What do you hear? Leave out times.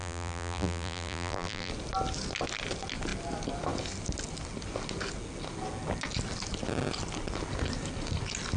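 Close eating sounds: fingers mixing and scooping rice on a banana leaf, with chewing of a mouthful.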